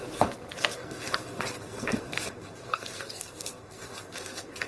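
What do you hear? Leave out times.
A spatula mixing mashed potato and milk in a glass bowl.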